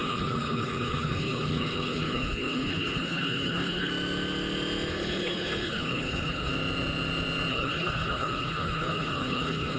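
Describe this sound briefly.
Motorcycle engine running at a steady cruise.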